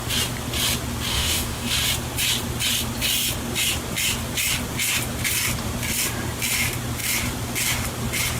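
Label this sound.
razor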